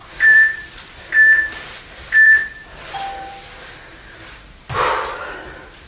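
Workout interval timer beeping: three short high beeps about a second apart, then a fainter, lower, longer tone, the countdown marking the end of a work interval. A short rushing noise follows about four and a half seconds in.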